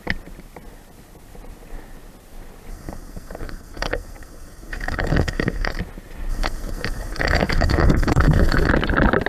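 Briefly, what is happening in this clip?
Mountain bike rolling down a rough dirt trail, heard from a helmet camera: tyres crunching over dry leaves and stones while the bike rattles and knocks over bumps.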